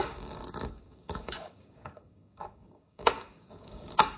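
Flat-blade screwdriver tightening the screw terminals of a lampholder: a few sharp clicks, with faint scraping of the blade in the screw slots between them.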